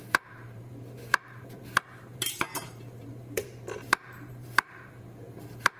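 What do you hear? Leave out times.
A kitchen knife slicing small potatoes into rounds on a wooden cutting board.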